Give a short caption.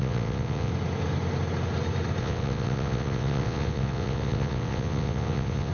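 Heavy truck's diesel engine running steadily at cruising speed, heard from inside the cab: a constant low rumble with road noise over it.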